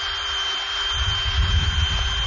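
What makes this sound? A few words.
power tool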